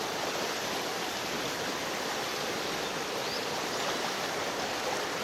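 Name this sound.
river rapids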